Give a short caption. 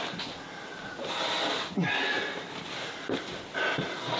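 Wooden knocks and scraping as a peeled log pole is handled and set onto a timber roof frame: scattered sharp knocks.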